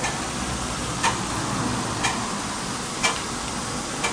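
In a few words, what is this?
clock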